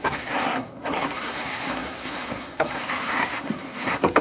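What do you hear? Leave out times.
Snow shovel scraping through snow on a hard surface in repeated irregular strokes.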